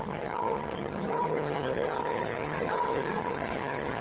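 Dog barking about four times, roughly a second apart, while running an agility course, over the chatter of a crowd in a large hall.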